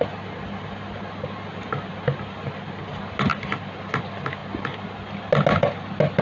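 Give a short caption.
Sharp clacks and taps of plastic kitchenware: a plastic spatula knocking against a plastic mixing bowl while a thick bait paste is stirred.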